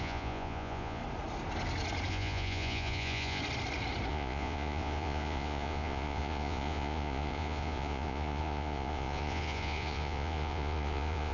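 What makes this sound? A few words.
diesel locomotive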